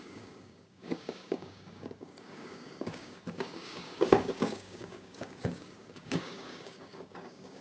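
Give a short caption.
A cardboard tablet box being handled on a table: it is turned over and its lid is worked loose, making irregular rubbing, scraping and light knocks, with some crinkling.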